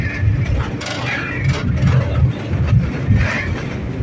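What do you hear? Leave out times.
A 71-911E "City Star" tram running along the track: a steady low rumble with irregular clicks and rattles throughout.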